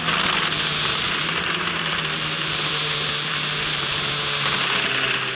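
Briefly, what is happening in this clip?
Formula Ford single-seater's engine running hard, heard onboard over a heavy hiss of wind and spray.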